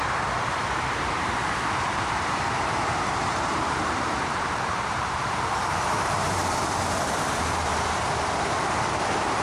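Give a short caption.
Road traffic running steadily, with a few vehicles swelling louder as they pass.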